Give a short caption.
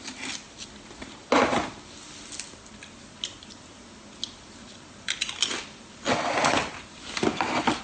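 A Pringles Wavy potato crisp being bitten and chewed.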